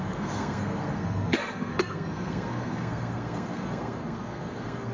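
A man coughing twice, short and sharp, about a second and a half and two seconds in, over a steady background hiss.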